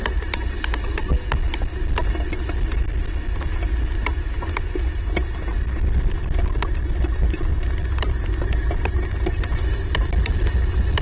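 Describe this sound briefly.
Heavy rain on an outdoor camera's microphone: a loud, steady low rumble of wind buffeting the mic, with many scattered sharp ticks of raindrops striking the housing.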